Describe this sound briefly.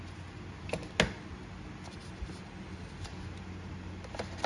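Unboxing handling noise: a white phone charger is set into the box's moulded plastic tray.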